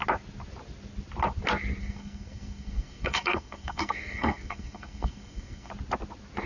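Scattered light clicks and knocks, the loudest about four seconds in, from a hand working the ignition key and controls of a 1969 MZ ES 125 motorcycle, its engine not running.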